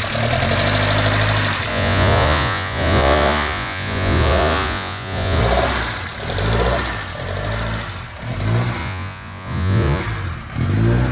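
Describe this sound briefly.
Modified 2.0-litre four-cylinder engine of a 1972 Alfa Romeo Giulia Super running just after a cold start, with the throttle blipped over and over.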